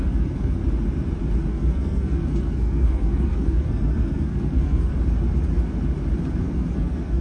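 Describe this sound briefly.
Steady low rumble of a Boeing 737-800 airliner heard inside the passenger cabin: engine and airframe noise with no change in level.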